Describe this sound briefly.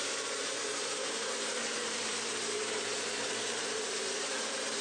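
Air-powered drywall texture hopper gun spraying orange peel texture onto a ceiling: a steady hiss of compressed air and spattering mud.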